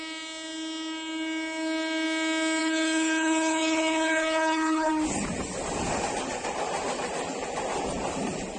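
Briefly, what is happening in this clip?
A WAP7 electric locomotive's horn sounds one long, steady blast as the train approaches at high speed.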